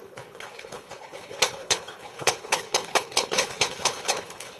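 Paintball fire: a fast, slightly uneven string of about a dozen sharp pops, starting about one and a half seconds in and lasting under three seconds.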